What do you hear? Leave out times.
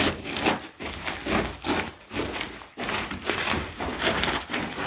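Several people's footsteps on a gravelly mine floor: an irregular run of short scuffs and crunches, with clothing and gear rustling.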